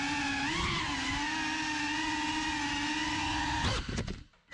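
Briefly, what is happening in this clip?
GEPRC 35 cinewhoop FPV drone's motors and ducted propellers whining, the pitch rising and falling with throttle.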